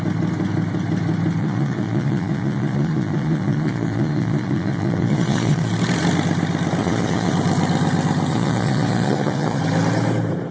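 Lincoln Zephyr flathead V12 engine of a custom motorcycle idling with a steady, even beat. About halfway in it picks up in pitch and loudness as it is revved. Near the end it drops off as the bike rides away.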